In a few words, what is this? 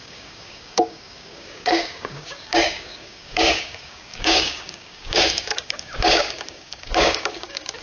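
wood chopping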